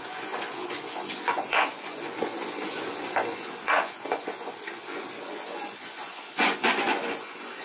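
A few sharp knocks and clatters of kitchen utensils on a wooden rolling board, as a rolling pin and a knife are set down and picked up. There are three main knocks about two seconds apart, the last a short cluster near the end, with quiet room tone between them.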